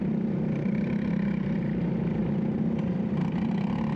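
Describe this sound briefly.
Briggs & Stratton LO206 single-cylinder four-stroke kart engine running at a fairly steady speed, heard close up from onboard the kart, among other karts.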